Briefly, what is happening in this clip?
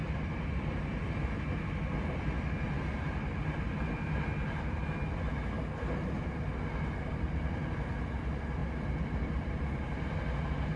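Hankyu 7300 series electric train running at speed: a steady rumble of wheels and running gear, with steady high tones from its Toyo IGBT-VVVF inverter and traction motors.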